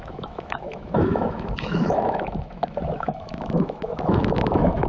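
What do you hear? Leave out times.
Muffled water noise picked up by a camera held under the surface: irregular surges of gurgling and sloshing, with many scattered sharp clicks.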